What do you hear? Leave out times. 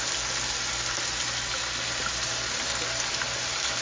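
Diced chicken breast sizzling steadily in a frying pan over high heat as a thick blended avocado cream sauce is scraped into it, with a few faint ticks from a silicone spatula.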